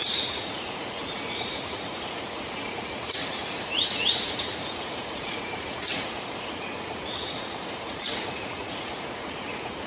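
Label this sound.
chipmunk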